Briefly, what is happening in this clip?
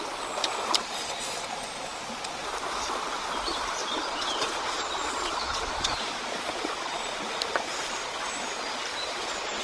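Forest stream running steadily over rocks, with faint high chirps and a few sharp clicks.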